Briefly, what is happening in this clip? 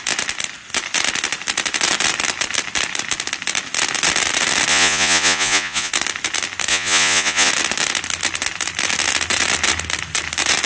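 Ground fountain firework (Santan Fireworks N1K2-Shinden Kai) burning: a steady loud hiss of spraying sparks with dense crackling throughout.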